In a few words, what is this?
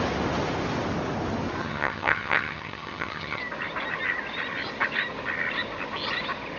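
duckling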